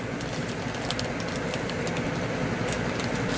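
Small metal double cap rivet parts clicking lightly against each other and a plastic bag as they are picked out by hand: a scatter of irregular light ticks.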